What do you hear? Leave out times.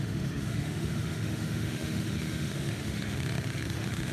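Garden tractor engine running hard under load while pulling a weight-transfer sled, a loud, steady drone.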